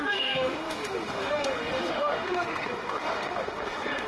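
Players shouting calls to one another during a football match, with a loud call at the start and a few short sharp knocks, likely the ball being kicked.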